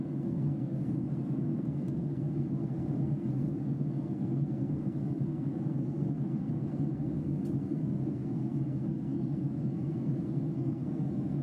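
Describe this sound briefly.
Steady, even roar inside the cabin of a Boeing 767-300 airliner in flight, made up of engine and airflow noise, deepest in the low register.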